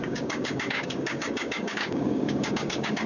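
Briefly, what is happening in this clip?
Hand hammer striking a red-hot birdshot-clad steel knife blade on an anvil in rapid, evenly spaced blows, over a steady low hum.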